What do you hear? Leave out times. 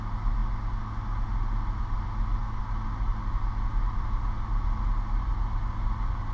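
Light aircraft's piston engine and propeller droning steadily at cruise power, a constant low hum with no change in pitch.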